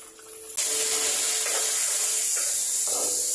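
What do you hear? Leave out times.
Water running from a kitchen tap.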